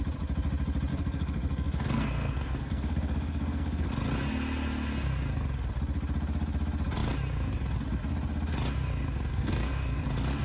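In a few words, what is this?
motorcycle engine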